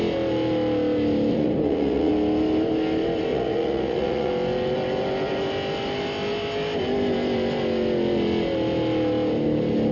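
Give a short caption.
Limited Late Model stock car's V8 engine heard from inside the cockpit at racing speed. Its pitch climbs steadily along each straightaway.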